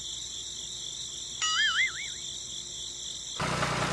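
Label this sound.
engine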